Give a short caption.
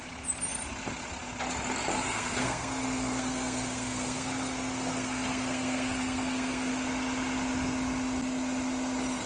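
Mack LEU garbage truck's diesel engine running with a steady hum.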